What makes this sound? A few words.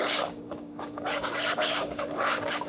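spoon stirring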